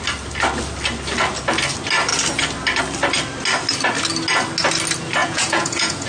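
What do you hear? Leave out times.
Steel lifting chain rattling and clinking against an engine hoist, with irregular sharp metal clicks, as the chain is hooked up to lift a V8 engine.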